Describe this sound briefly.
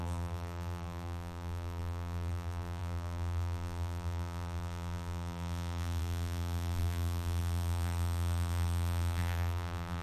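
Diesel engine of a truck-mounted crane running steadily and loudly.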